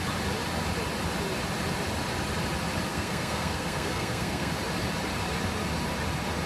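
Steady flight-deck noise of a Hawker 700 business jet on final approach: a low, even rumble of airflow and its rear-mounted Garrett TFE731 turbofans heard inside the cockpit.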